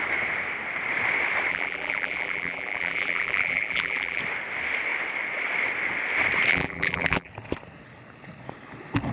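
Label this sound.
rapids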